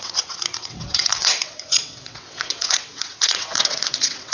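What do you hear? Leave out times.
Clear cellophane shrink-wrap being peeled and torn off a small card-deck box, crinkling with irregular crackles.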